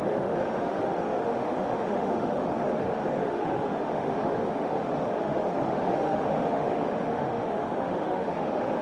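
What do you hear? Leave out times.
Sea surf washing on a rocky, shingle shore: a steady, even rush with no separate wave breaks standing out.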